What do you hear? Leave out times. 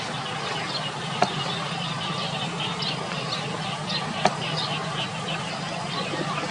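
Outdoor ambience of many faint, quick chirps from small birds over a low steady hum, broken by about half a dozen sharp isolated clicks.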